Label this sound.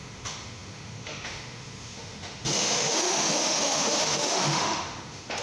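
power wrench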